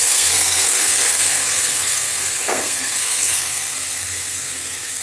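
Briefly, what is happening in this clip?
Boiling water poured onto pulao rice frying in hot oil in a steel pot.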